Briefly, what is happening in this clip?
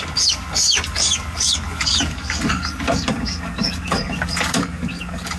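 Newly hatched chicks peeping.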